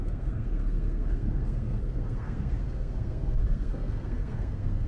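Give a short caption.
Busy city street ambience: a steady low rumble of traffic with the scattered chatter of passing pedestrians.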